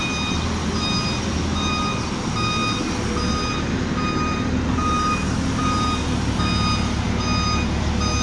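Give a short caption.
Concrete mixer truck reversing.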